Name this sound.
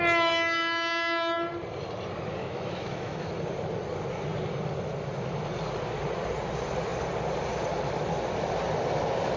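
train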